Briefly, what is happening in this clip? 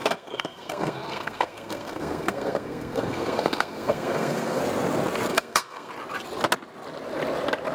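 Skateboard wheels rolling over concrete with a steady rumble, broken again and again by sharp clacks of boards hitting the ground.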